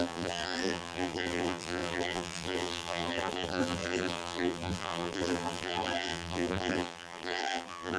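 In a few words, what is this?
pig, goose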